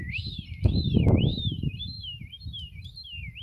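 A person whistling a high warbling call that swoops up and down two to three times a second without a break, to call a dog. Under it is a low rumbling noise that surges louder about half a second in.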